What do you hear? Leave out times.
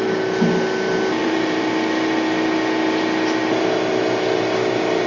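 A steady mechanical hum over a constant hiss.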